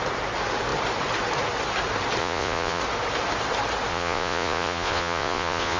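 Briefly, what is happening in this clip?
Steady rain falling: an even hiss dotted with the ticks of individual drops.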